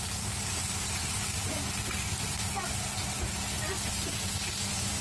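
Skewered pork sizzling on a hot ridged grill pan, a steady hiss with a constant low hum underneath.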